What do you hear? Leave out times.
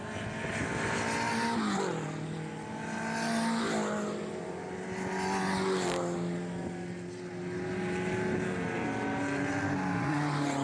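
Dirt-track race car engines at full throttle, the pitch climbing and dropping back again and again as the cars power round the track.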